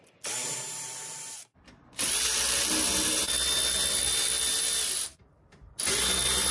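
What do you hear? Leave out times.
Cordless ratchet with a T25 Torx bit spinning out plastic belly-pan screws: three short runs.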